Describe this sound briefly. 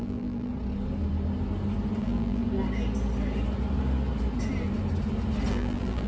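Scania OmniCity bus's diesel engine heard from inside the passenger cabin, pulling away and driving on, its drone stepping up and down in pitch several times as the gears change.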